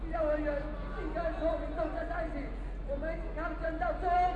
Protest, University students gathered to protest the government
Binaural recordings
Zhongzheng District, Zhènjiāng Street, 5號3樓, 20 March 2014